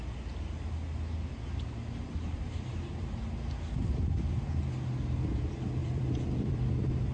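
Low, steady engine hum of a nearby car, growing louder from about halfway through.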